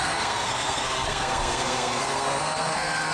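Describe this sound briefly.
Syma X8W quadcopter's electric motors and propellers whirring overhead in flight, a steady buzz whose pitch wavers up and down as the throttle changes.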